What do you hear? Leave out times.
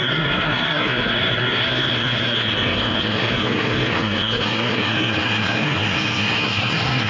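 Lockheed C-5 Galaxy's four turbofan engines as the jet passes overhead.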